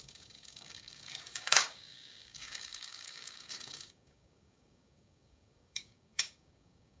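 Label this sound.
money box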